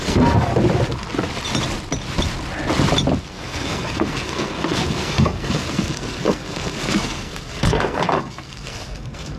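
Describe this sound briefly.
Rubbish being sorted by hand in a bin liner: plastic bags and packaging rustling and crinkling, with repeated clinks and knocks of glass bottles and containers against each other.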